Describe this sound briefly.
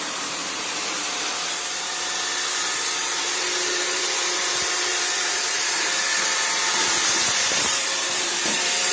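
iRobot Roomba 676 robot vacuum running.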